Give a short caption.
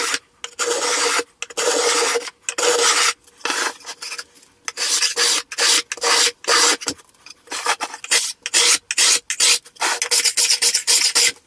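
Hands rubbing over the lining in the bottom of a wooden tray.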